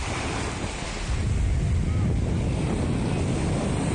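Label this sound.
wind and waves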